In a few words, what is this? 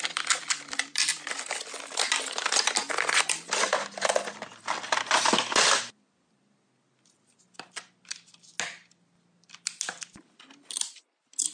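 packaging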